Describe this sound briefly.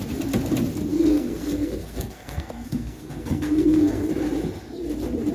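Two-crested pigeons cooing: low, rolling coos that swell several times, with a few light clicks in between.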